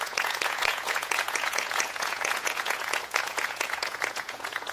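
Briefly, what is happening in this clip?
Audience applauding.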